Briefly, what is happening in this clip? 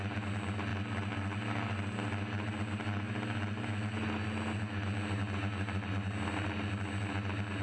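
DJI F450 Flame Wheel quadcopter's four brushless motors and propellers buzzing steadily in a hover, heard from the GoPro mounted on the drone's frame.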